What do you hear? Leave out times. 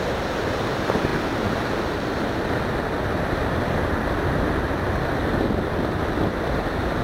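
Airflow and motor noise picked up by the onboard keychain camera of an RC plane in flight.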